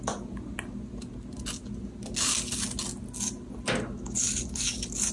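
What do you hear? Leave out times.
African grey parrot biting into and crunching a slice of crisp apple held in its foot: irregular short crunches in little clusters, with pauses between bites.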